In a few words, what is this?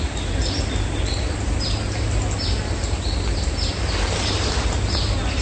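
animal chirps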